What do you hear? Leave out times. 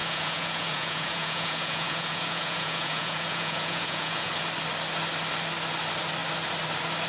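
John Deere W550 combine harvester and a John Deere tractor with grain trailer running side by side while the combine unloads on the move.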